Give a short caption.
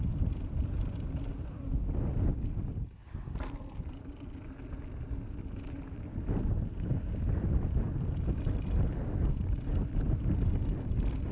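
Wind buffeting the microphone over the rumble of a mountain bike's tyres on a dirt trail during a fast descent. Frequent short knocks and rattles come from the bike bouncing over bumps.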